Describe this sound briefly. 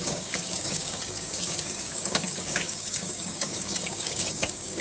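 Tap water running steadily into a stainless steel sink and splashing over a gutted sculpin as its belly cavity is rinsed out by hand. A few light clicks and knocks sound at irregular moments.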